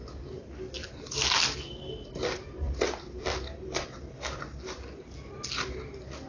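A person chewing a mouthful of chicken biryani, with one loud crunch about a second in, then a run of short, sharp chewing clicks.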